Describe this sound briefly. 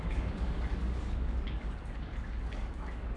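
Light rain pattering steadily, with wind rumbling on the microphone underneath.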